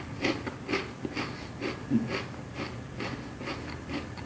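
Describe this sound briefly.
A mouthful of Pringles crisps being chewed.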